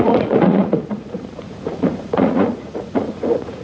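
Several irregular knocks and thuds, spaced a second or less apart, after a dense stretch of sound in the first second.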